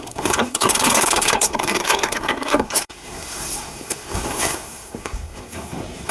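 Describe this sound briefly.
Irregular clicks, rattles and metal clatter of hand tools and a loose sheet-metal panel being worked free at a car's inner fender. The clatter comes in separate bursts.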